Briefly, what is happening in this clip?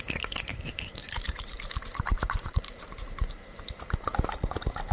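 Close-miked mouth sounds: rapid, irregular wet clicks, smacks and pops from lips and tongue held right at the microphone.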